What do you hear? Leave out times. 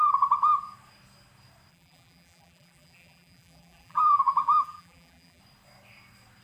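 Yellow-vented bulbul singing.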